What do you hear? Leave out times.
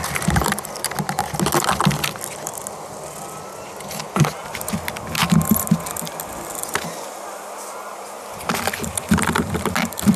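Hands working a car's blower motor back into its plastic housing under the dash and starting its Phillips screws with a screwdriver. It gives irregular plastic clicks, knocks and small rattles.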